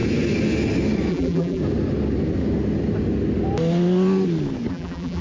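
Motorcycles running with a steady low rumble. A little before four seconds in there is a sharp click, then a louder pitched engine note that holds briefly and falls away.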